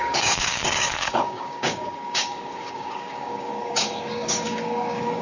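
Stick arc welding on a steel gate track: a crackling arc of about a second near the start, with sharp clicks before and after it as the rod is tapped on the steel, over a faint steady hum.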